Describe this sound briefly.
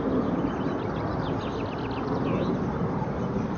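Drone of a passing aircraft that fades slowly into the distance, while small songbirds sing quick runs of repeated high notes.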